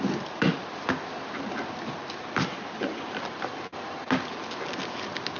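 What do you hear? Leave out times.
A large paper printout being handled and pressed by hand onto foam board: soft paper rustles with scattered light taps and knocks.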